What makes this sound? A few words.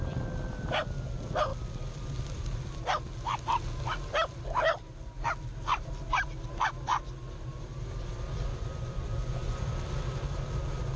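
dog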